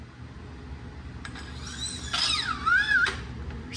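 A high whistle, about a second long, begins about two seconds in: it falls steeply, then wavers. Light metal clinks come from the parts of a coilover spring compressor being handled.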